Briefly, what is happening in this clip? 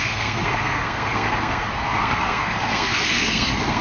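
A short blast of a diesel locomotive's horn.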